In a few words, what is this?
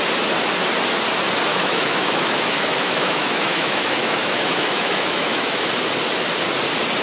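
waterfall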